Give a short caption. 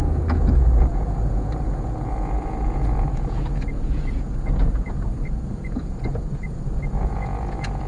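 Low rumble of a car's engine and road noise heard from inside the cabin while driving, swelling louder in two long stretches.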